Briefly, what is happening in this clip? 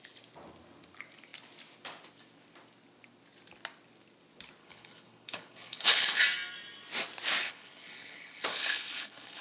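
A brush scrubbing wet cement slip into drying cracks on a cement surface, with clinks against a metal pail.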